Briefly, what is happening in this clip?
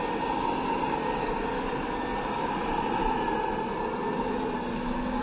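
Compressed-air paint spray gun hissing steadily as it coats a steel door panel, with the air compressor running and a low hum that comes and goes.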